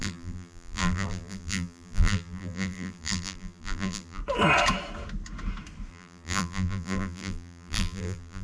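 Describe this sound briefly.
Irregular small clicks, taps and light metallic rattles of hands working a fitting on the side of a garbage disposal unit under a kitchen sink.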